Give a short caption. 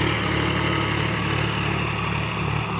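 John Deere 5050D tractor's three-cylinder diesel engine running steadily under load while pulling a laser land leveler through dry soil.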